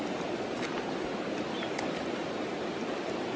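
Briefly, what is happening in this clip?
Steady rushing of flowing river water, with a few faint, sharp ticks.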